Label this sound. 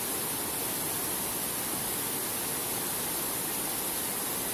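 river rapids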